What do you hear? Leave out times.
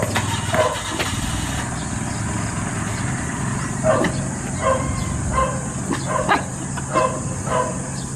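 Dogs barking and yipping: scattered short barks throughout.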